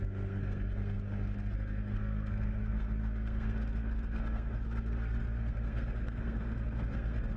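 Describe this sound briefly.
Caterham Seven race car's four-cylinder engine heard from the open cockpit under hard racing, revs held high.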